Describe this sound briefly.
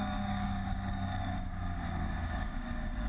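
BMW K75 motorcycle's three-cylinder engine running at road speed, its pitch rising and falling several times as the bike throttles through bends, over a steady rush of wind noise.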